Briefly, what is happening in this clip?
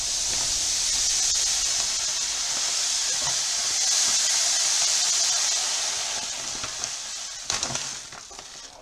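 Granulated sugar pouring from a plastic bag into a large aluminium pot of hot herbal decoction, making a steady hiss as the sugar syrup for chyavanprash is made. A few sharp clicks come from the ladle against the pot.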